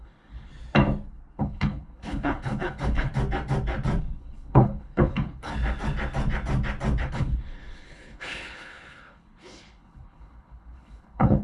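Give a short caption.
Hand tool scraping along the edges of a small hardwood block to cut chamfers, in runs of quick strokes broken by short pauses, with a few sharp knocks as the piece is set down or turned.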